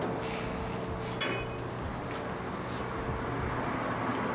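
Steady hum of the load-test rig's machinery running, with one sharp metallic clank about one and a half seconds in.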